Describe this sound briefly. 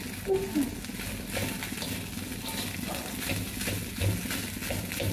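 Rice being stir-fried in a wok: a steady sizzle with repeated irregular scrapes and taps of a slotted spatula against the pan as the rice is turned and tossed.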